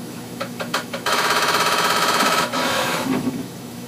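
A few keyboard key clicks, then a Commodore 5.25-inch floppy disk drive's read/write head rattling rapidly against its end stop, about fourteen knocks a second for a second and a half, the 'machine gun' head knock of these drives, then a fainter noise dying away. It comes while the drive is failing to step its head normally.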